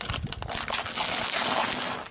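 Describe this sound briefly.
Car tyre rolling slowly over objects on asphalt and crushing them. Sharp cracks, crunches and scraping come over a low engine rumble, in several short clips that cut abruptly from one to the next.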